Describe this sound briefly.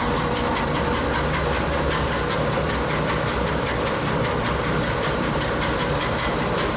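Littleford 130-litre plow mixer running with its mixer and chopper drives, a steady mechanical drone with a hiss.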